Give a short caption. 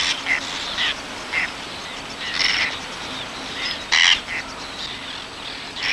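Whiskered terns calling at the nest, chicks begging for food.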